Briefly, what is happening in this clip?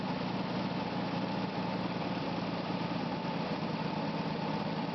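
A Plymouth Valiant's slant-six engine, an inline six canted to one side, idling steadily, heard up close from the open engine bay.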